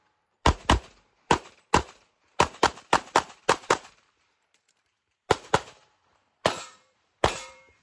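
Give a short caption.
Semi-automatic pistol fired in rapid strings, mostly quick pairs of shots, about thirty shots in all.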